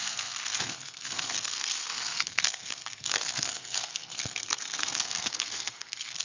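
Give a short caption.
Plastic bag being crumpled and crinkled without pause: a dense crackle of many small crinkles that grows louder and softer by turns.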